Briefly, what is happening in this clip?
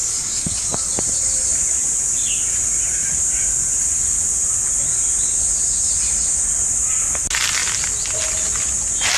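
A steady high-pitched insect drone.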